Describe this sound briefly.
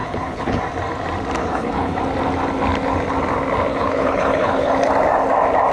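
HO-scale model train running on its track: a steady motor hum and wheels rolling on the rails, with scattered sharp clicks.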